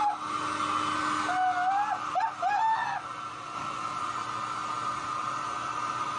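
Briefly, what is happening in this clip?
Hair dryer running steadily with an even hum, drying hair during styling.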